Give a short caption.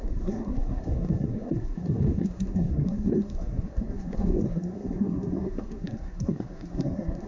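Muffled underwater sound from a camera held below the surface.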